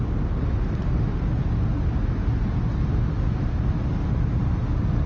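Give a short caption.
Steady low rumble aboard the car ferry Calanthe Okushiri under way, its engines droning with rushing noise, with no clear change across the stretch.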